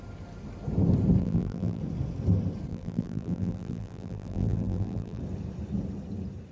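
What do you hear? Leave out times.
Thunder rolling over steady rain during a lightning storm.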